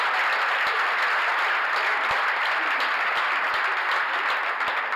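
Audience clapping, a loud, steady round of applause.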